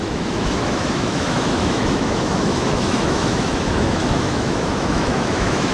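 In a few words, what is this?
ocean surf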